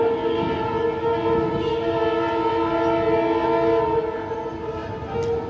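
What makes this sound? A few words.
train horn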